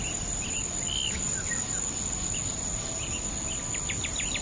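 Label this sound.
birds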